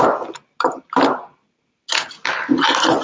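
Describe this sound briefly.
Small plastic toy pieces being handled: a few light clicks.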